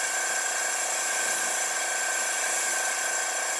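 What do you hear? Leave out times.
EcoRinse machine, a compact low-water rinse pump, running steadily with a constant whine while its wand sprays water onto the car.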